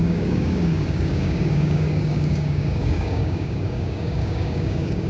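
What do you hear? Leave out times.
Bus engine and road noise heard from inside the cabin as the bus drives along.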